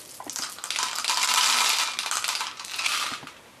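Plastic pony beads being dropped by the handful into a clear plastic water bottle: a dense clatter of many small clicks as the beads hit the bottle and each other, tailing off near the end.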